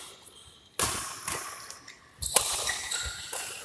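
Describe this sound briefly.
Badminton rackets striking the shuttlecock in a rally.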